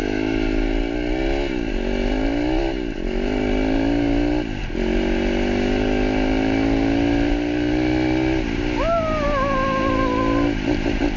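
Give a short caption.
Pitster Pro 160cc pit bike's single-cylinder four-stroke engine under way.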